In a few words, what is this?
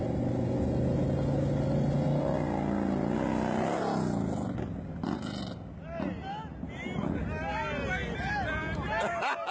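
motorcycle engine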